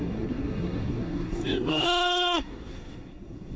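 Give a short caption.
Wind rushing and buffeting over the camera's microphone during a paragliding flight. A thin high whistle comes and goes several times, each time rising and falling gently in pitch.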